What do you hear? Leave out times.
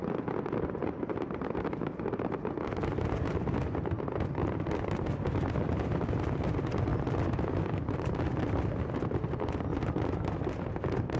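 Fireworks display: a dense, continuous barrage of shells crackling and popping, many at once.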